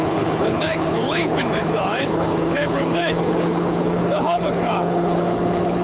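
Steady engine drone, typical of an early hovercraft, cutting in abruptly just after the start, with voices over it.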